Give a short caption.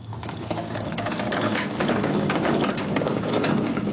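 A rusty steel shop cart rolled on worn, mismatched casters that no longer roll well: a dense clattering rattle of loose metal and rough wheels.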